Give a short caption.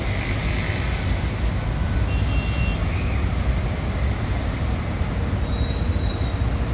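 Steady traffic on a busy city road.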